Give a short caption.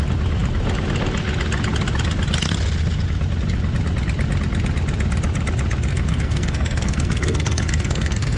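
Motorcycle engine running steadily under way.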